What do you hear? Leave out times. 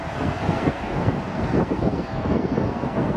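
Airbus A319 jet engines at takeoff power, a steady rumbling roar as the airliner climbs away, with gusts of wind noise on the microphone.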